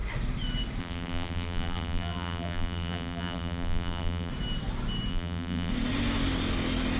Zhongshan Rd., Xinwu Dist., Taoyuan City - At the corner of the road
At the corner of the road, traffic sound, Primary school students, Building Construction